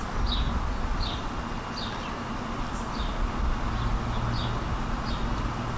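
A bird chirping over and over, short falling chirps about once a second, over a steady low rumble.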